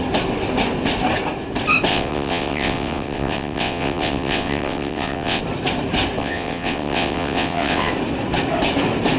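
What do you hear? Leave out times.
Freight train of flat wagons loaded with steel coils rolling past close by, its wheels clacking over the rail joints in a rapid run of knocks.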